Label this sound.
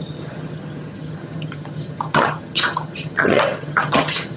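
table tennis ball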